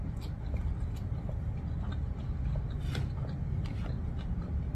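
Close-miked chewing of a mouthful of noodles, with a few sharp clicks as a metal fork taps and scrapes in a plastic takeout bowl, the loudest about three seconds in.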